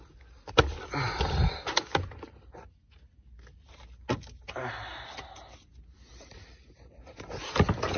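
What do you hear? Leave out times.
A person belly-crawling over gravel in a crawlspace: irregular bursts of scraping and rustling from body and clothing dragging over the stones, with short pauses between moves and a few sharp clicks.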